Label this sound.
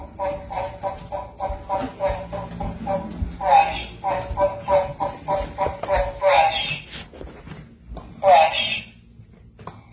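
talking button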